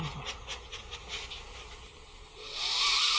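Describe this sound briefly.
Anteater snuffling with hissing breaths: a quieter stretch with faint ticks.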